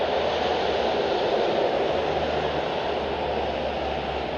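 Rain falling steadily, a continuous even hiss, with a low hum underneath from about one and a half seconds in.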